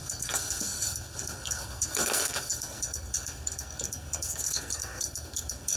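Teaspoons clinking against small glass tea glasses as several people stir and handle their tea: a busy run of light, quick ticks. A short louder rush comes about two seconds in.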